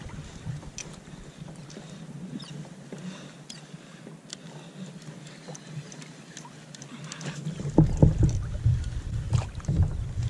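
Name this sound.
wind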